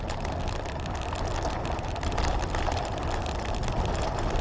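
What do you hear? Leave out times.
Mountain bike rolling fast down a gravel track: tyres crunching over loose stones and the bike rattling, under steady wind rumble on the microphone.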